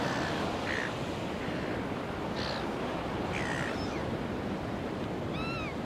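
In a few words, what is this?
ocean surf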